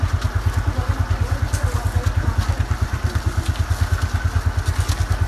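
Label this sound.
motorbike engine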